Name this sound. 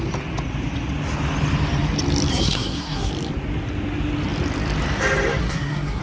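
taps, vehicle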